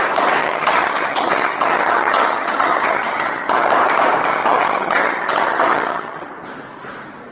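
Table tennis balls clicking sharply on tables and bats, many short irregular ticks, over a dense din of hall noise that fades away about five and a half seconds in.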